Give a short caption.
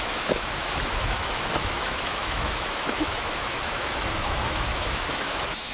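Steady rushing outdoor noise with a few faint clicks.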